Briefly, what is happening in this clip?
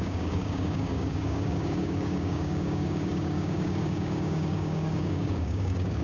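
A jet drag boat's 632 cubic-inch big-block Chevy V8 running loudly.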